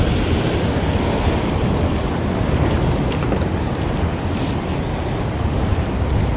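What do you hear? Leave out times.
Sea surf washing and breaking against the rocks at the foot of the cliff, a steady rushing sound with a heavy low rumble of wind on the microphone.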